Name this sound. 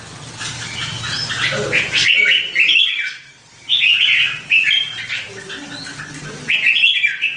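bulbul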